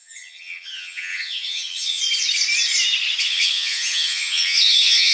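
Many birds singing at once, a chorus of overlapping high chirps and trills, fading in from silence.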